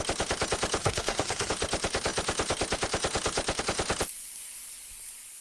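Sustained automatic rifle fire, a rapid, even stream of about a dozen shots a second that stops about four seconds in, leaving a quieter hiss. Near the end a different loud, wavering, pitched sound begins.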